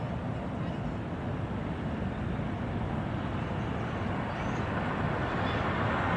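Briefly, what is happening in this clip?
Jet airliner passing close by: the engine noise builds into a loud whining rumble, and its pitch falls as the plane goes past.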